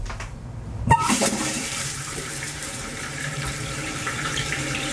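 Toilet tank filling through its fill valve once the water supply is turned on: a steady rush of water starts suddenly about a second in and keeps going.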